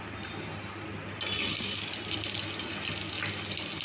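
Sliced onions and green chillies dropped into hot oil with whole spices, starting to sizzle about one and a half seconds in: a steady hiss with many small crackles and pops.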